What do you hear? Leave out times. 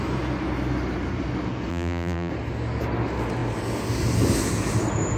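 Distant street traffic.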